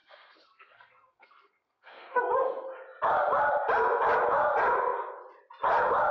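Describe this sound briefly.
Kennel dogs barking.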